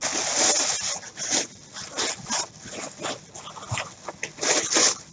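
Crumpled plastic bag crinkling and rustling in irregular bursts as hands dig a trading card out of it.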